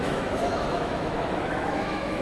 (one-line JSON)
{"title": "Aeroport, Barcelona, Spain - (-206) Airport walks", "date": "2021-08-05 14:50:00", "description": "Recording of an airport ambiance.\nRecorded with Zoom H4", "latitude": "41.30", "longitude": "2.08", "altitude": "15", "timezone": "Europe/Madrid"}